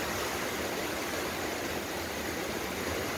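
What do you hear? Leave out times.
Heavy rain pouring steadily onto a tiled courtyard and garden foliage, an even, dense hiss.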